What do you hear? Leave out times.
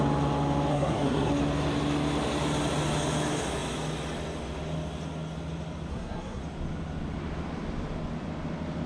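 Piranha 5 8x8 armoured vehicles driving past in a column, their diesel engines running with a steady hum.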